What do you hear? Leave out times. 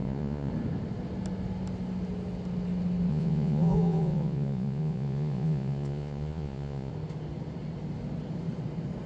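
Cabin noise of an Airbus A319 on its landing rollout: a loud, steady roar of the jet engines and air rushing over the wing with its spoilers raised, under a low hum.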